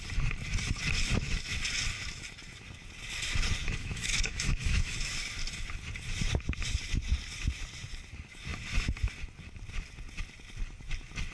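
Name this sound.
skis on snow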